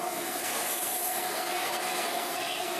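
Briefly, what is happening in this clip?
205 series 3100 subseries electric train at a platform, its onboard equipment giving a steady hum.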